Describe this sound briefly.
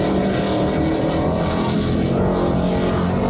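Offshore racing powerboat's engines running at high speed as the boat passes. The engine note is steady.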